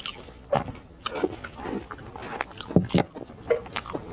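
Close-miked eating sounds: wet lip-smacking, chewing and sucking while gnawing sticky braised lamb-leg meat off the bone. These come as irregular short smacks and clicks, with two louder smacks about three seconds in.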